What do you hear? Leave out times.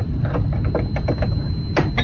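Irregular clicks, taps and knocks of parts and tools handled while fitting a light-bar frame and its fasteners behind a van's front grille, a few sharper knocks among them, over a steady low hum and a faint steady high tone.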